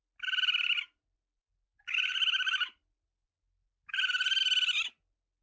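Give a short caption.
Asian palm civet (musang pandan) calls played as a hunting lure.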